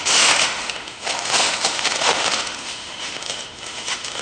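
Aluminium foil crinkling in several bursts as it is squeezed and folded around the roots and soil of a turf grass sample. It dies down after about three seconds.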